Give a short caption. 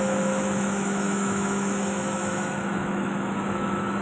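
COAIRE AS102 oil-lubricated rotary screw air compressor running: a steady machine hum with several constant tones.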